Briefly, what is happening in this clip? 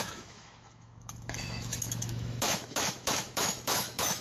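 Pistol shots fired in several rapid strings with short pauses between, some hits ringing on steel targets with a metallic clang.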